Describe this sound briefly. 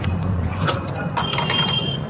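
Hard plastic toys knocking and clicking a handful of times, sharp and separate, as a toy figure is handled and set onto a toy tractor, over a steady low hum.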